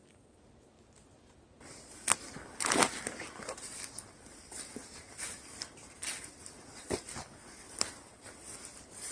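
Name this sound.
footsteps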